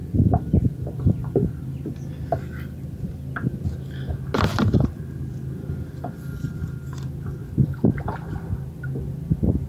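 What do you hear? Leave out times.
Irregular knocks and thumps on a kayak hull from struggling to land a large fish by hand, over a steady low hum.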